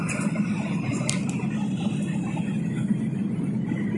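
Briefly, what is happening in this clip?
Steady jet airliner cabin noise from the engines and airflow, heard from a window seat while the aircraft is on its landing approach. A constant low drone with a faint thin whine above it.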